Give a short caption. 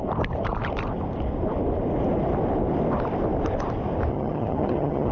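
Whitewater churning and splashing right against a water-level camera on a bodyboard, with wind buffeting the microphone.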